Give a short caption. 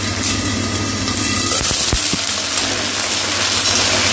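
Potato wedges sizzling steadily in hot mustard oil in a kadai, stirred and turned with a metal spatula.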